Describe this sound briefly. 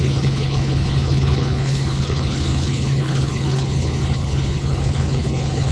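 Robinson R44 helicopter in flight, heard from inside the cabin.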